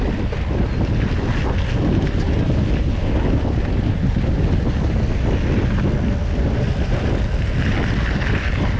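Heavy wind buffeting on the microphone as a mountain bike descends a gravel track at speed, with the tyres rumbling over the gravel.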